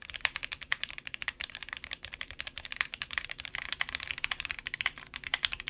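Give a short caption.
Fast, continuous typing on a Zoom 65 mechanical keyboard with a polycarbonate plate and GMK keycaps, first on lubed Akko Jelly Black linear switches: a high-pitched, clacky stream of keystrokes.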